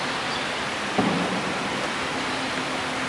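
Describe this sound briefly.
Steady background noise in a quiet church.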